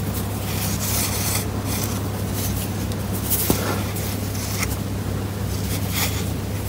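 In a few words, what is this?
rope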